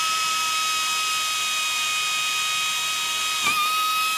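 Pneumatic drill running at a steady high-pitched whine, with a hiss of air, while the bit cuts through a carbon-fiber panel. The pitch dips briefly about three and a half seconds in as the bit loads, and near the end the drill is released and its whine falls away.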